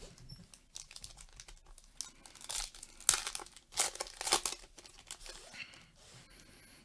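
Foil wrapper of a trading-card pack being torn open and crinkled by hand, the sharpest, loudest tears coming in the middle.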